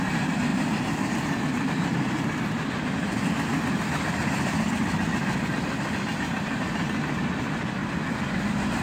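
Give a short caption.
Freight cars of a CSX train rolling past.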